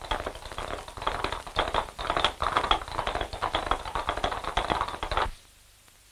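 Hoofbeats of several horses galloping on stony ground, a dense, irregular clatter that cuts off abruptly about five seconds in.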